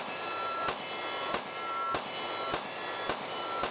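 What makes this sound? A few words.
pistol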